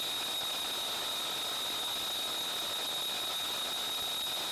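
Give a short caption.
F-35B's F135 turbofan idling during a hot reload: a steady high whine with a strong piercing tone over a hiss.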